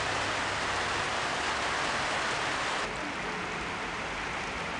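Steady rain falling, an even hiss. About three seconds in, it turns quieter and duller.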